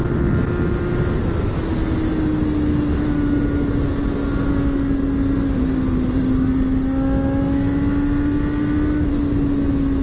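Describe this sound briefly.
Suzuki Bandit 600's inline-four engine and exhaust running at high revs while riding, over steady wind rush. The engine note slowly drops in pitch.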